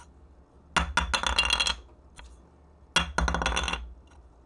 Sound effects > Objects / House appliances
PLASImpt-Blue Snowball Microphone, CU Item, Plastic, Drop Nicholas Judy TDC
A plastic item drop.
Blue-brand, Blue-Snowball, drop, foley, item, plastic